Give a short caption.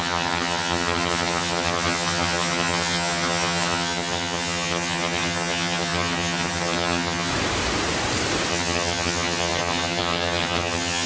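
Rushing white water of a river.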